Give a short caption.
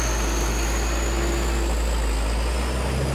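Road traffic pulling across a railroad crossing: pickup trucks towing trailers and a box truck driving through, their engines rising and falling in pitch as they accelerate and shift.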